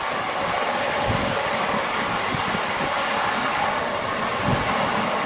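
Horizontal band sawmill running steadily as its blade saws lengthwise through a giant log slab: a continuous hiss with a faint hum.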